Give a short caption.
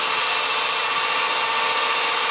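Corded electric drill running at a steady speed, turning a keel drive train with meshing white plastic bevel gears. It is a continuous, even whine, and it is burning in the new bearings.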